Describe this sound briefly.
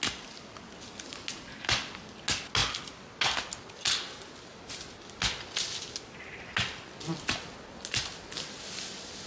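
Hatchet blows chopping into a leaning dead pine trunk and snapping off its branches.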